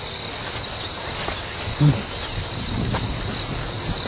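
Insects trilling steadily at one high pitch. A brief, low, voice-like sound comes about two seconds in.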